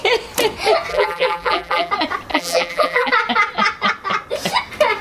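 Sustained laughter: a long run of quick pitched pulses, about four or five a second.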